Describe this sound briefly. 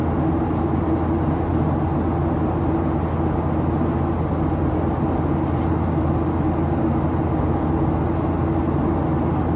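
Boeing 737-800's CFM56-7B engines at climb power heard inside the cabin: a steady rushing drone with the buzzsaw tone of the engine fan, several humming tones held at an even pitch.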